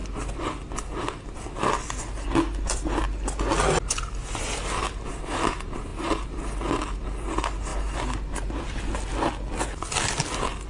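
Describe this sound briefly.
Close-miked bites into spoonfuls of fine, powdery ice.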